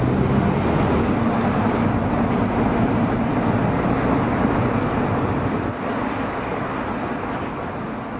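Road and engine noise of a moving car heard from inside the cabin, a steady rushing hum, fading away over the last few seconds.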